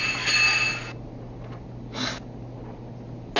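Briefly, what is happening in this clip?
Dice clicking on a tabletop.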